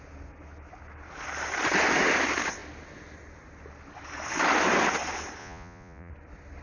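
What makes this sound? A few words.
waves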